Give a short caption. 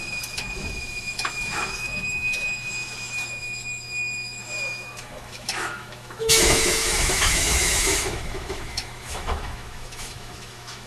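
JR Kyushu 813 series electric train: a steady high-pitched whine over a low hum.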